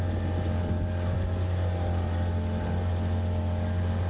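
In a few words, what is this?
outboard motor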